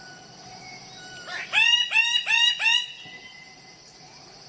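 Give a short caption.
Bird-of-paradise calling.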